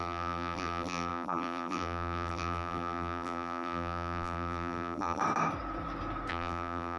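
Metal spatula scraping and clinking against a stainless-steel wok while chopped onion and chilli are stir-fried in oil, with a louder cluster of clinks about five seconds in. A steady high hum runs underneath.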